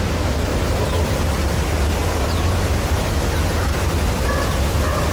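Wind rumbling on the microphone, with a few faint bird chirps.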